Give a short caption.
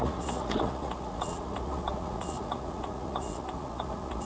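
Steady low rumble of a car idling, heard from inside the cabin.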